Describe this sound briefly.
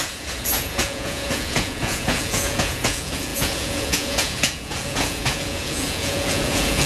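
Bogies of a TE89 double-decker passenger coach rolling at speed over jointed track: continuous rumble with a steady run of clickety-clack from the rail joints.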